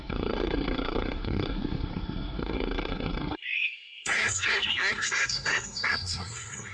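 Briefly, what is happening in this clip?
Birds chirping and calling: whistled notes, pitch glides and quick trills.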